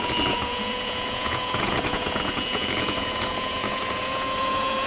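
Electric hand mixer running at speed, its twin beaters whisking a thin egg-and-sugar batter in a glass bowl: a steady motor whine whose pitch creeps up slightly.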